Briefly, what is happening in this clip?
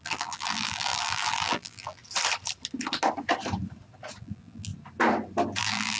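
A cardboard hobby box being opened and its foil-wrapped Bowman Draft Jumbo card packs pulled out and stacked on a desk: irregular crinkling and tearing rustles with scattered clicks.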